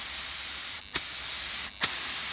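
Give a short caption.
Compressed air hissing steadily out of a homemade powder-coating gun as it sprays powder.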